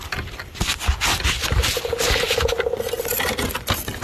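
Close handling noise of a phone camera being moved and repositioned: irregular scrapes, rubs and knocks as hands and sleeve fabric brush against the microphone.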